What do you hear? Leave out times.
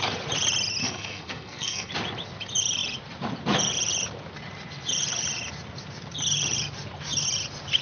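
Budgerigars chirping.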